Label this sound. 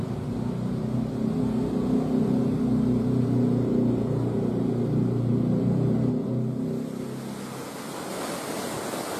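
boat engine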